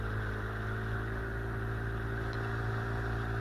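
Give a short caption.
Outboard motor pushing an inflatable boat upriver, running steadily at constant throttle, with water rushing along the hull.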